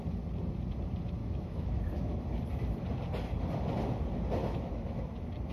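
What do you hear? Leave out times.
Running noise inside a 113 series electric train car moving at speed: a steady low rumble of wheels on rails, with occasional faint clicks.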